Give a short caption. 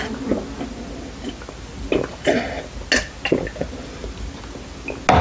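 A person gulping water from a glass, with a string of short, soft swallowing sounds.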